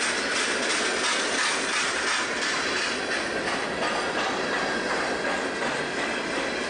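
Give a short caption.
Empty steel hopper cars of a freight train rolling past: a steady rumble of wheels on rail with thin wheel squeal and rapid clicking over the rail joints.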